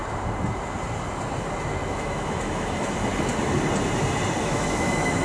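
Southeastern Class 375 Electrostar electric multiple unit running into the platform and slowing, a steady rumble that grows gradually louder. A thin high squeal of the brakes becomes clearer near the end as it draws to a stop.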